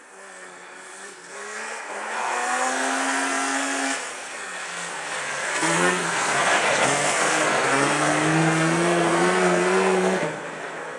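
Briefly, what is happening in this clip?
Rally car engine revving hard on a snow circuit, its pitch climbing and dropping again and again as the driver works the throttle and gears while the car slides.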